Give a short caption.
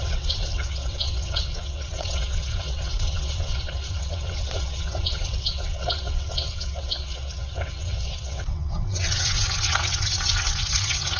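Kitchen tap running into a sink.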